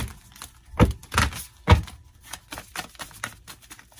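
A deck of oracle cards being shuffled by hand: sharp card slaps and clicks, three louder ones in the first two seconds, then a run of quicker, lighter clicks.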